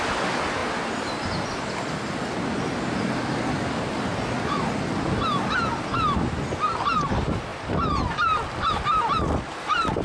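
Steady wash of wind and surf, then from about five and a half seconds in herring gulls calling: many short yelping calls in quick succession. Loud low rumbles break in during the second half.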